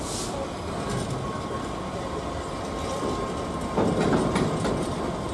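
A train running past: steady rail noise with a faint high steady tone. There is a brief hiss just under half a second in, and the noise swells louder for about a second, about four seconds in.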